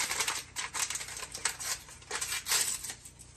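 Packet of instant lemon pudding mix crinkling and rustling in a run of short, crackly bursts as it is handled and shaken out over a stainless steel mixer bowl.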